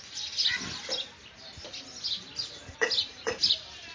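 Small birds chirping: short, high calls repeating several times a second. Two louder, sharper sounds stand out about three seconds in.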